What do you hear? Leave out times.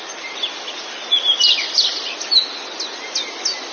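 Small birds chirping in quick runs of short, high notes, some sliding down in pitch, over a faint steady hiss.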